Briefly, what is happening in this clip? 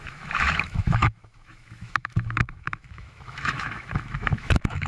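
Broken surf and seawater splashing and sloshing right at a GoPro on a bodyboard, with crackling spray and a heavy low rumble of water against the camera. It comes in surges.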